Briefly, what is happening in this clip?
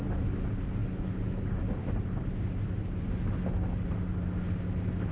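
MAN truck's diesel engine running steadily on the move, a constant low hum, under a wash of wind and tyre noise on the wet road.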